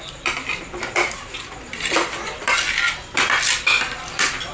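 Metal spoons clinking and scraping on plastic plates as food is eaten, about eight sharp, irregular clicks.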